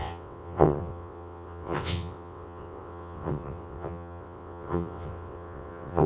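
Kitchen knife chopping ham on a cutting board: about seven short knocks of the blade meeting the board, unevenly spaced roughly a second apart.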